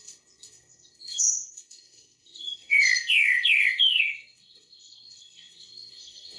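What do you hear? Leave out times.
Caged songbirds chirping and singing.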